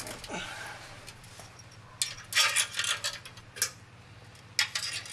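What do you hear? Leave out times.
Light metallic clinks and scrapes in several short clusters as a metal catalytic-converter shield plate and its bolts are handled and fitted by hand against the shield under a truck.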